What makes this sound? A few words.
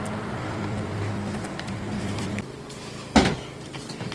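lawn tractor engine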